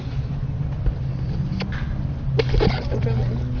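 A golf club striking a ball on a driving-range mat, one sharp crack about three seconds in, with a couple of fainter clicks just before it. A steady low hum runs underneath.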